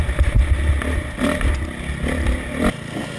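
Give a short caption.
Motocross bike ridden hard over rough dirt.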